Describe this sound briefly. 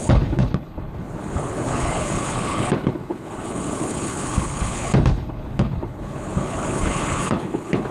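Aerial firework shells bursting: about a dozen sharp bangs at irregular intervals, several coming in quick pairs or triples, over a steady background noise.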